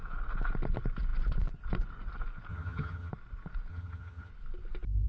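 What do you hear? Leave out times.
Mountain bike ridden fast down a dirt forest trail: tyres rumbling over the ground under a steady faint buzz.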